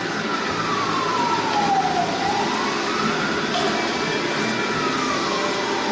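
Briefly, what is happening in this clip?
A siren wailing.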